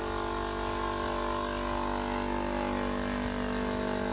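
A 20-gallon Campbell Hausfeld electric air compressor running steadily, pumping compressed air into its tank.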